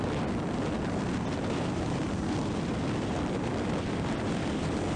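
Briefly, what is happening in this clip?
Husqvarna 701's single-cylinder engine under way.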